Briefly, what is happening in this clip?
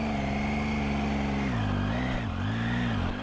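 Triumph Tiger 800's three-cylinder engine under way on a rough dirt track.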